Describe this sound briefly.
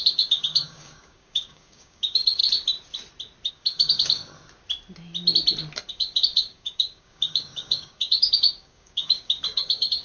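Female goldfinch giving its 'pit pit' call over and over.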